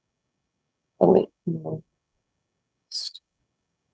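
A person's voice making a short two-part voiced sound, like a murmured "mm-hmm", about a second in, on an otherwise silent call line. Near the end comes a brief high hiss, like a breath or a sibilant.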